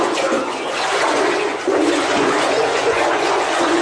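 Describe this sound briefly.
Water sloshing and splashing without a break.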